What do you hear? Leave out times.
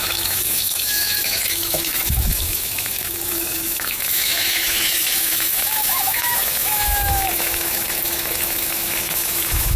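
Beaten eggs with tomato, onion and garlic sizzling steadily in hot oil in a metal pan, with a metal spatula clicking and scraping against the pan as it stirs. A few dull low thumps come at intervals.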